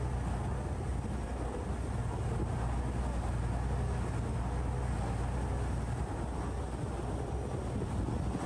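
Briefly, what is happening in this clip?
Saen Saep Canal passenger boat's diesel engine running steadily under way, with water rushing past the hull and wind buffeting the microphone.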